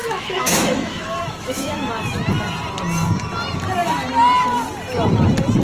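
Distant voices of players and spectators calling and chatting across an open field, with one sharp knock about half a second in.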